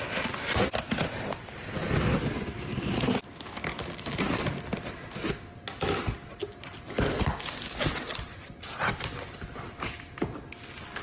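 A knife slitting packing tape on a cardboard box, then the flaps being pulled open and the cardboard and packaging rustling and crinkling, with irregular scraping and several sharp knocks.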